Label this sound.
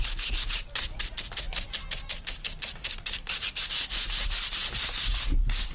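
scrubbing brush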